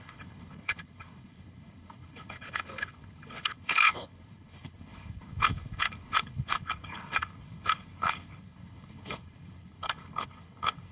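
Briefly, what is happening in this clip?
Small knife cutting and chopping vegetables on a stone slab: sharp irregular taps and clicks.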